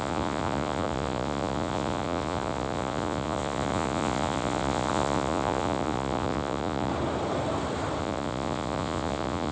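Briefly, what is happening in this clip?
Steady rushing of sea surf and breaking waves.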